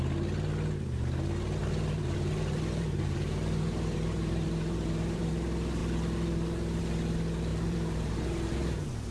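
Pickup truck engine pulling hard through deep floodwater, its pitch dipping and climbing again several times, most sharply near the end. Over it runs a steady rushing and splashing of water thrown up against the truck.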